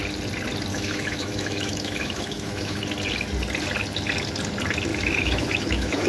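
LG direct-drive front-loading washing machine running: a steady sound of water flowing and splashing inside as the drum turns, with a few soft low thumps.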